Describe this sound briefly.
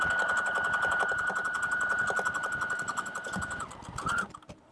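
Brother electric sewing machine stitching in stop-and-start runs, with a motor whine and needle clatter.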